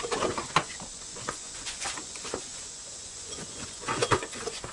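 Scattered light clicks and rustling from hands working on parts up inside a car's wheel well, a few louder clicks about four seconds in.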